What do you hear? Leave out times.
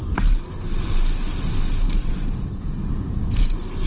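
Mountain bike running fast down a dirt downhill trail: tyre and trail rumble with wind rushing on the camera's microphone, and the bike rattling over the bumps.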